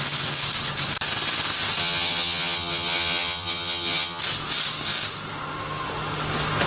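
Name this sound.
welder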